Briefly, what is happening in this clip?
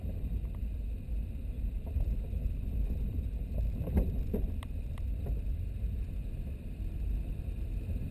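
Old Jeep driving along a dirt road: a steady low engine and road rumble heard from a camera mounted on its hood.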